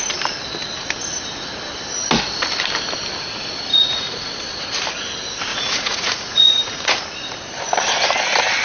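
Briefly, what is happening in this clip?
Rainforest ambience.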